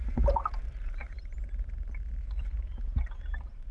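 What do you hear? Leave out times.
Underwater sound of a pod of pantropical spotted dolphins: faint high whistles gliding up and down and rapid click trains over a steady low rumble of water.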